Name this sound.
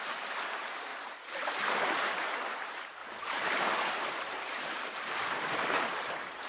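ocean waves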